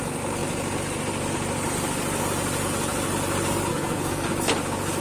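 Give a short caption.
JCB 3DX backhoe loader's diesel engine running steadily as the backhoe arm digs, with several short sharp knocks from the digging.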